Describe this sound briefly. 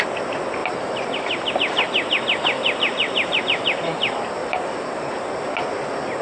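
Knife slicing button mushrooms on a wooden cutting board.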